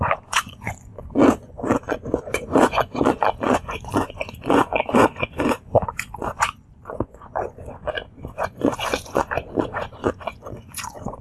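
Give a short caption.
Close-miked mouth sounds of eating rice and chicken curry by hand: continuous wet chewing with crisp crunching bites of raw cucumber, a dense stream of small clicks and crackles.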